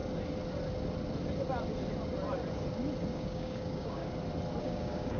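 Waterfront ambience: a steady low rumble with a constant hum, and the faint murmur of distant voices from people on the pier.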